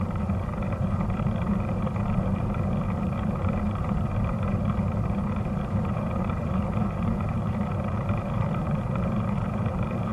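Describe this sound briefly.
Motorcycle engine running steadily on the move.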